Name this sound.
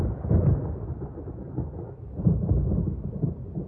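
thunderstorm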